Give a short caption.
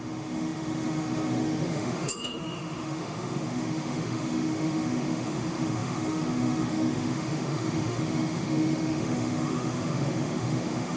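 Inside the driver's cab of a 1962-series NMBS classic electric multiple unit running along the line: a steady mechanical drone with a low hum of several steady tones over wheel and rail noise.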